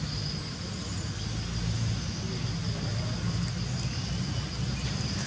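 Steady outdoor traffic rumble from motorbikes and road vehicles, with a steady high-pitched drone above it.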